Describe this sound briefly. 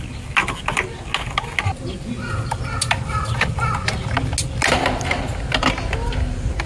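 Irregular light clicks and taps of hard clear plastic marble-run track pieces being handled and snapped together, over a quiet low background.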